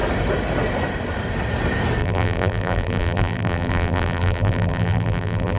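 Freight train passing close by: Union Pacific mid-train DPU diesel locomotives (GE wide-cab units) rolling past between empty coal hoppers. Steel wheels rumble and clack over the rail joints under a low engine drone that grows stronger about halfway through as a locomotive goes by.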